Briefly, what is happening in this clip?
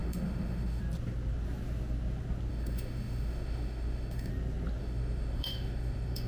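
Steady low room hum with a few scattered sharp clicks and clinks of a utensil as an avocado is eaten.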